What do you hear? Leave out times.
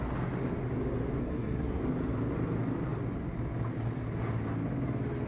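Supermoto motorcycle's single-cylinder engine running at a steady, moderate speed as it is ridden through a concrete tunnel.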